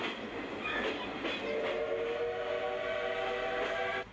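Steam whistle of a Class C12 steam locomotive giving one long, steady blast of about two and a half seconds that cuts off suddenly, signalling departure. Before it, steam hisses with a few knocks.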